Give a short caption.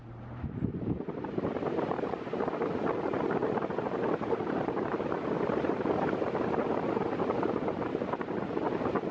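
Mondial Maxi Power Black 40 cm 140 W pedestal fan on its maximum speed.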